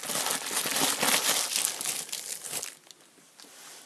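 Plastic toy packaging crinkling and rustling as it is handled and opened, a dense crackle that stops about three seconds in.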